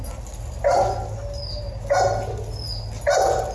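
A dog barking three times, evenly spaced a little over a second apart.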